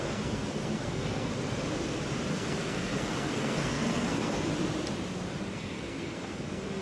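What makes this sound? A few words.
ambient noise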